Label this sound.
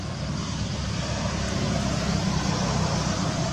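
background noise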